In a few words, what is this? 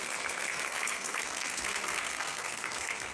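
applause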